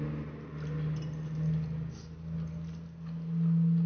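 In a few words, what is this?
chewing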